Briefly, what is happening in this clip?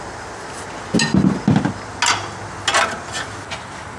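Small metal clinks and taps of a spark plug socket and extension with the loosened spark plug being drawn out of the plug well.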